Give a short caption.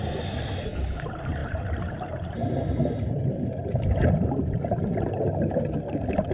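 Scuba divers' regulator breathing heard underwater: short hissing inhalations alternating with longer bubbling exhalations, about three breaths.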